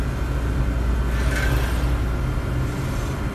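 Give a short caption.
Automated liquid-handling robot at work.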